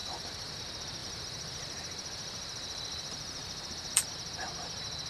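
Steady evening insect chorus, a high pulsing trill. About four seconds in there is one sharp click.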